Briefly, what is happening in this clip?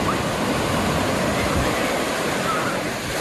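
Ocean surf breaking and washing up the beach, a steady rushing noise.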